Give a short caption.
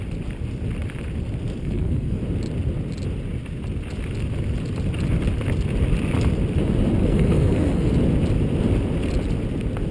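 Mountain bike riding down a dirt singletrack, heard from a helmet-mounted camera: wind noise on the microphone with the tyres and frame rattling over the ground.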